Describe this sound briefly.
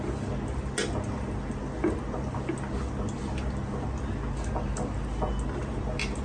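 A hand rubbing spice masala into raw fish pieces on a plastic plate: soft squishing with scattered sharp clicks of fingers and rings against the plate.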